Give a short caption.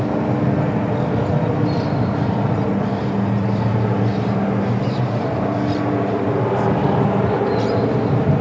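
Motorcade vehicles driving past.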